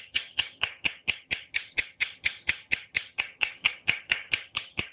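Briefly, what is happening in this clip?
Rhythmic hand claps and slaps of a barber's head massage.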